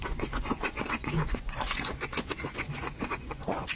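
Close-miked mouth sounds of a person chewing soft dumplings: a quick, uneven run of wet clicks, with a bite into another dumpling near the end.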